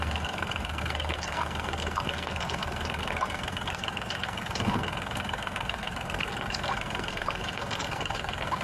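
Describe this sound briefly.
A tractor engine running steadily, with a low rumble and a faint ticking.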